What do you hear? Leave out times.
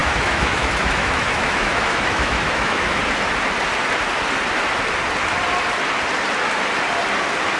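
Theatre audience applauding steadily.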